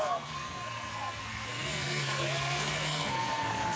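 Off-road race jeep's engine running under load as it crawls through deep mud, its pitch rising a little about halfway through, with crowd voices mixed in.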